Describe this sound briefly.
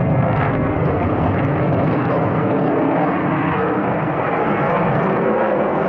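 Belgian Air Force F-16 Fighting Falcon's single Pratt & Whitney F100 turbofan, loud and steady as the jet flies display manoeuvres.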